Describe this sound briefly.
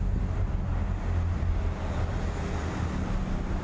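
Motorcade of SUVs and cars passing along a city street: steady traffic noise of engines and tyres.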